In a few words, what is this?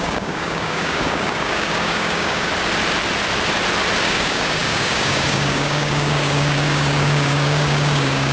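drone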